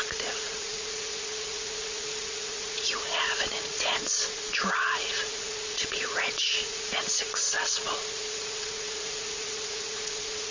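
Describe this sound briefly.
Steady hiss with a constant 432 Hz tone underneath, over which a voice whispers short affirmation phrases in three spells.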